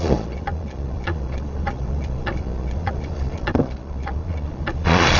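A clock ticking steadily, about five ticks every three seconds, over a low steady hum. Near the end a loud rushing whoosh comes in.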